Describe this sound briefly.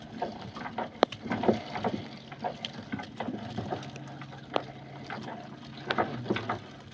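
Gill net being hauled by hand into a small fishing boat: irregular knocks and slaps as the net, its plastic floats and gilled mullet come over the side and land on deck, over a low steady hum.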